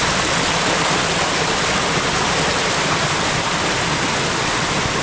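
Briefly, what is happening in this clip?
Creek water gushing and splashing out of the outlet of a large pipe into the streambed: a steady, loud rush of water.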